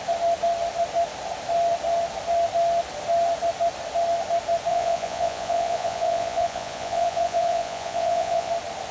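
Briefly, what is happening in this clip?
Weak Morse code (CW) signal from the station LZ1DX calling CQ on the 23 cm band (1296 MHz), heard as one tone of about 700 Hz keyed on and off. It comes through a Kenwood transceiver's 500 Hz filter over a narrow band of receiver hiss.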